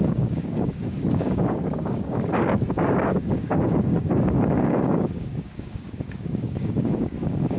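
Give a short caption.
Skis sliding and scraping over packed snow on a descent, mixed with wind buffeting the microphone.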